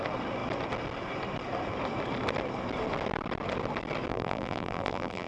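Steady road and wind noise of a moving vehicle.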